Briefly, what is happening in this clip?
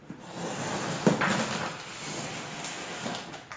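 Knife slitting the packing tape along a cardboard box's seam: a faint scraping and rustling with a few light knocks.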